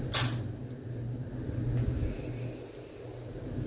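A single sharp click of wargame pieces being handled on the table, about a third of a second in. Under it runs a faint steady low hum.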